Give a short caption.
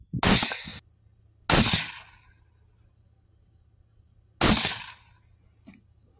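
Three rifle shots from a Savage MSR10 semi-automatic rifle in 6.5 Creedmoor.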